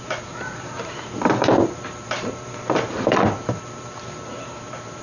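Test equipment being handled on a workbench, a multimeter put down and another set in its place: two short clusters of knocks and rattles, about one and a half seconds in and again a little past three seconds.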